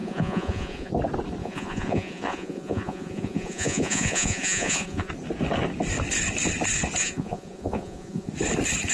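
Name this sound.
spinning reel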